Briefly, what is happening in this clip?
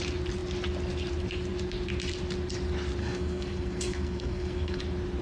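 Close-miked chewing of boiled crawfish, with scattered small clicks and crackles of crawfish shells being cracked and peeled in gloved hands, over a steady low hum.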